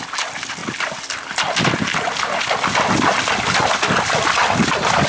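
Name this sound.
horse hooves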